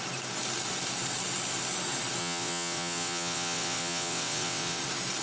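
A 50 W Raycus fiber laser engraving slate, a steady loud hiss with a low hum underneath.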